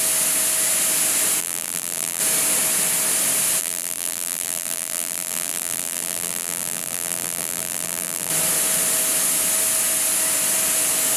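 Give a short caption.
CNC lathe turning a steel chess pawn with carbide inserts.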